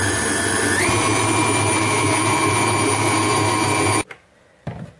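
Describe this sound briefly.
KitchenAid Artisan stand mixer running as it mixes biscuit dough.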